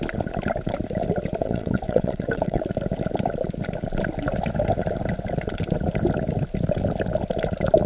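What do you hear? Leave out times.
Muffled sea water sloshing and rushing around a camera held just under the surface and rocked by the waves. The noise is low and dull, and it falls away briefly several times.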